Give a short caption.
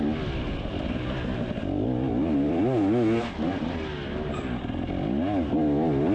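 2024 KTM 300 XC two-stroke dirt bike engine revving hard and constantly.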